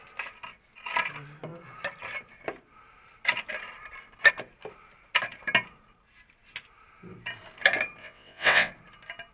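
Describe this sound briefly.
Pickaxe striking and chipping at a quartz seam in a rock wall.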